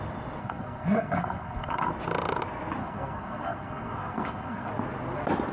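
Tennis ball struck by rackets and bouncing during a rally: a few sharp, short hits, the loudest about five seconds in. Between the hits, tennis shoes creak and scuff on the court surface.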